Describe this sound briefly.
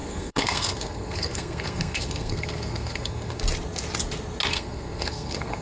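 Scattered clinks and knocks of chopsticks and utensils against a stainless steel pot and dishes, over a faint steady hum.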